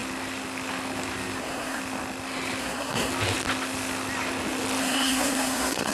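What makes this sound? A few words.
paper handling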